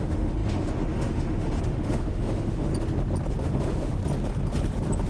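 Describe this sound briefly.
Vehicle engine running and road noise heard from inside the cabin while driving over a rough gravel road: a steady low rumble with a faint engine drone and scattered rattles and knocks.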